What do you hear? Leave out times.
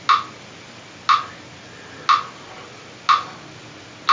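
Metronome ticking at 60 beats per minute.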